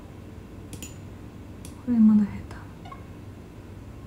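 A woman's single short, low cough about two seconds in, with a few faint, sparse clicks around it in an otherwise quiet room.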